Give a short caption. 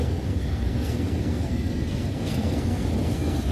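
Amtrak train running steadily along the track: a continuous rumble of wheels on rails.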